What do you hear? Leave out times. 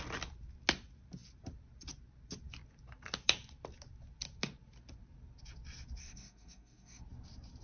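Marker tip scratching across paper in quick, short strokes while colouring.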